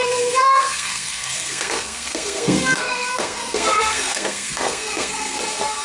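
Chopped tomatoes and sautéed onions sizzling in hot oil in a wok. A metal spatula stirs and scrapes them, knocking against the pan with sharp clicks from about one and a half seconds in.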